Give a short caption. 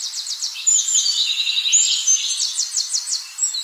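Small birds singing and calling: varied high chirps, whistles and trills coming and going.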